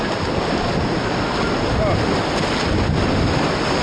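Whitewater rapids rushing steadily around an inflatable raft as it drops down a steep chute of churning water.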